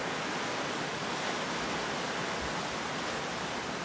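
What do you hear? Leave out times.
Steady roar of a storm-driven rough sea breaking in a gale: an even, unbroken hiss in which no single wave crash stands out.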